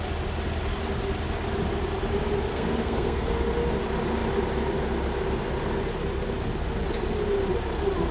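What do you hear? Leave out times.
Small vineyard tractor's engine running steadily as it drives along.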